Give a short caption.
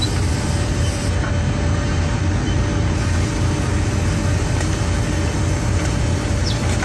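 Six-sided CNC drilling machine running in a wood-panel workshop: a steady, loud mechanical hum and rumble with a faint held tone, broken now and then by short hisses and light ticks.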